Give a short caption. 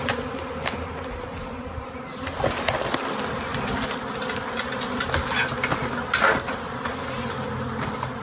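A swarm of honeybees in flight, humming in a steady drone all around. Scattered sharp clicks and knocks sound over the hum.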